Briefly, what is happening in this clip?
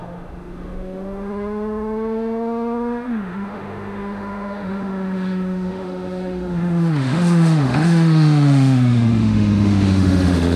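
Motorcycle engines passing one after another, revving hard through the gears.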